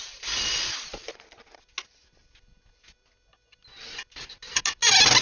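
Cordless drill-driver running in short bursts as it drives into a wooden board: two runs of about a second each near the start, then several shorter, louder bursts near the end.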